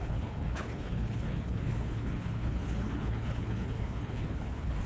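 Steady low rumble of background noise, with a faint click about a second in.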